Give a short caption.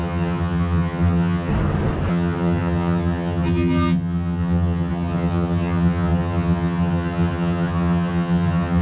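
Steady drone of a moving bus's engine and road noise heard from inside the cabin.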